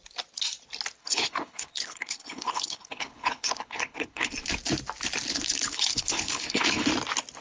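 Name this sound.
chewing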